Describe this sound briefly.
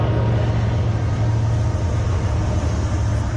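BNSF diesel freight locomotives passing close beneath, a steady low engine rumble over the noise of the rolling train.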